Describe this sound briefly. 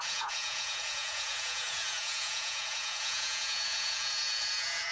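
Electric motors of a 1:14 scale RC excavator whirring steadily as it digs and swings its boom and bucket.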